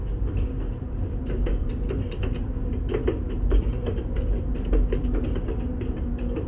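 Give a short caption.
Car of the Dresden suspension railway, a cable-hauled hanging railway opened in 1901, running along its overhead steel track, heard from aboard: a steady low rumble and hum.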